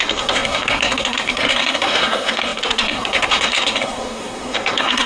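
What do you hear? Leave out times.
Typing on a computer keyboard.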